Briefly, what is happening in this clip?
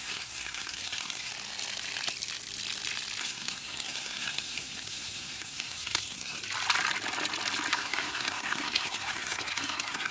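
Garden hose stream splashing steadily.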